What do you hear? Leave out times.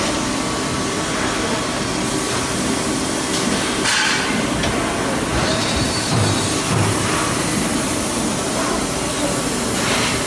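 Robotic press-brake cell and shop-floor machinery running with a steady hum.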